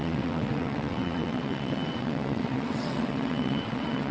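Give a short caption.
Mobile crane diesel engines running steadily under load during a lift.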